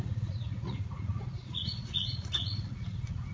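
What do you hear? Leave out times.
Frogs calling after rain.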